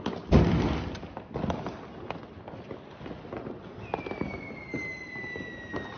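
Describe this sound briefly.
Diwali firecrackers going off around the rooftop.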